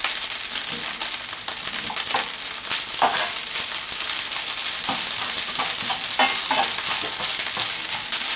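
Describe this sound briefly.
Egg fried rice sizzling in a frying pan, a steady hiss, while a black slotted spatula stirs and tosses it, scraping and tapping against the pan at irregular moments.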